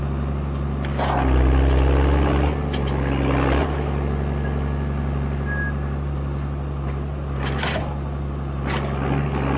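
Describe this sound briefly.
The John Deere 1410D forwarder's 6.8-litre diesel engine runs steadily, in its older, loud pre-Eco3 form.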